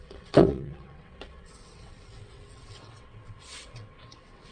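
Glass-door cabinet door pushed shut against newly fitted silicone tape on its frame, one dull knock about half a second in, followed by a few faint light clicks.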